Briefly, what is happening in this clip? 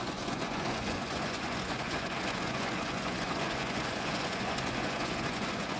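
Steady noise inside a stationary car in light rain: the engine idling, with rain on the windshield and body.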